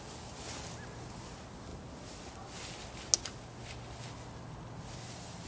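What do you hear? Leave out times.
Dry pine needles and pine branches rustling as they are pushed and arranged by hand on a thatched bushcraft shelter.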